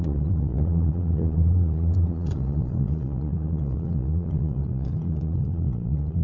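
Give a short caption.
A car driving, heard from inside the cabin: a steady low rumble of engine and road noise.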